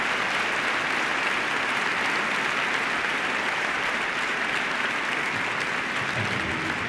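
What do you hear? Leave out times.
Large audience applauding.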